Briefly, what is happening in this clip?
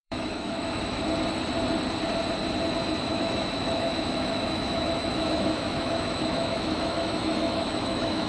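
PVC foam board extrusion line running: a steady mechanical hum and whir from its electric motors, screw feeder and extruder, with a thin steady high whine over it.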